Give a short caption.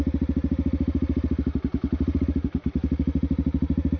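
Honda XR250 Tornado's single-cylinder four-stroke engine running at low revs with a rapid, even beat as the motorcycle is ridden along a dirt trail.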